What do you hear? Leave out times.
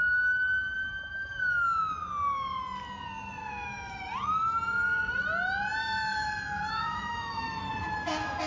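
Fire engine's siren wailing, rising and falling in pitch.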